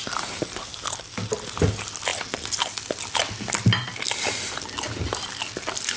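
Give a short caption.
Steak sizzling steadily on a hot stone grill plate, heard close up as a continuous hiss. Scattered clicks, crackles and a few deeper knocks come from handling and eating close to the microphone.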